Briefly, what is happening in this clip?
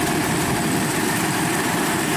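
Kubota tractor's diesel engine running under load as it drags steel cage wheels and a levelling board through paddy mud, the engine note shifting up and down several times.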